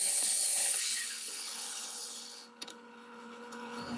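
Corded angle grinder cutting through a steel pin held in a vise. About a second in the cut stops and the grinder's motor winds down, its whine falling in pitch over the next couple of seconds, followed by a single light knock.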